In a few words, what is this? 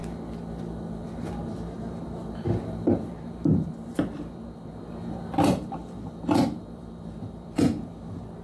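scissors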